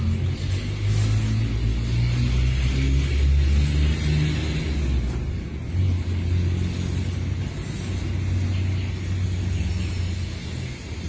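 A motor vehicle engine running with a low rumble on the street, its pitch shifting about five seconds in.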